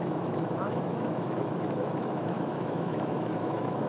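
Steady low hum of a vehicle engine running at an even, slow pace, mixed with wind and road noise.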